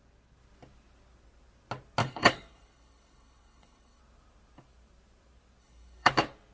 Plates Being Placed
A collection of sounds of a plate being placed on a table at various levels of intensity. Recorded on Blue Snowball for The Super Legit Podcast.
restaurant, table